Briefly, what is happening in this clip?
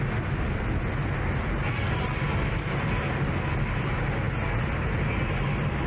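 Fast tour boat running at speed: a steady, loud engine drone under the rush of wake and spray, with wind buffeting the microphone.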